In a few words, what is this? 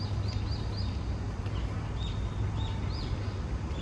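bird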